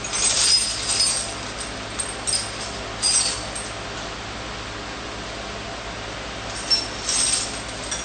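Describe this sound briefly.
Metal hand tools clinking: sockets and a ratchet being picked up, fitted and worked in short bursts of sharp clicks and clinks, with pauses between, over a steady low hum.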